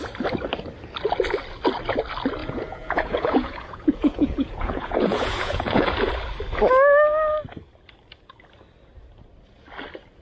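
Water splashing and sloshing, irregular, as a hooked brown trout thrashes close in while being landed. About seven seconds in, one short high-pitched whoop from a person, the loudest sound, after which the splashing dies down.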